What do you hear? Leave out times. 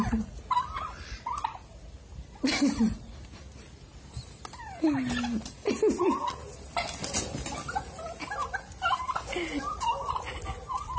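A flock of domestic turkeys calling: many short yelps and peeps.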